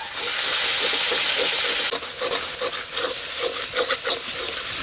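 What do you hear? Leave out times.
Spice paste sizzling as it goes into hot mustard oil with fried onion and garlic in a metal karai, while a spatula stirs and scrapes it, knocking sharply against the pan a couple of times.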